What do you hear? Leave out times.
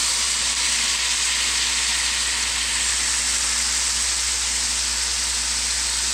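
Sliced bell peppers and onion sizzling in a cast-iron skillet.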